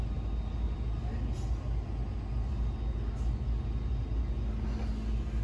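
Steady low rumble of indoor room noise with a faint steady hum, and faint indistinct voices in the background.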